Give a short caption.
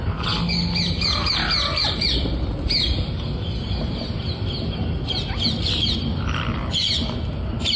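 Flock of rose-ringed parakeets calling.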